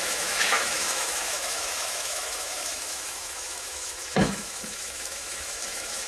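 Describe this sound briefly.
Vegetables and fermented fish sizzling faintly in a frying pan on low heat, with scattered clicks and knocks of a spatula and utensils.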